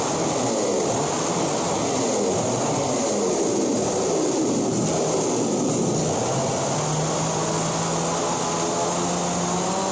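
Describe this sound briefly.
Large Stihl two-stroke chainsaw revving, its pitch rising and falling repeatedly.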